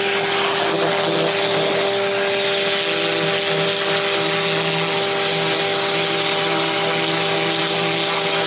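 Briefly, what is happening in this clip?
High-pressure water jet from a pressure-washer wand blasting into a hole in broken pavement: a steady spray hiss over the constant hum of the machine driving it.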